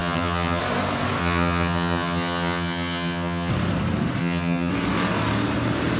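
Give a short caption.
A field of hobby stock race cars running together on a short oval, many engines droning in a loud, steady mix that swells and fades as the pack goes round.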